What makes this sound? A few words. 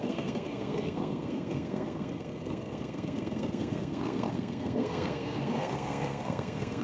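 dirt bike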